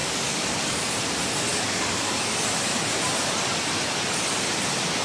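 Cave stream water rushing over and between boulders: a steady, even rush.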